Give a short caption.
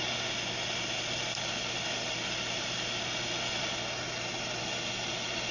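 Handheld gas torch burning with a steady hiss.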